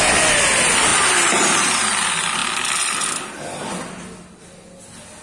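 Handheld angle grinder with a polishing pad, working the edge of a granite strip, then switched off: its whine falls in pitch as it spins down, and the noise dies away about three and a half seconds in.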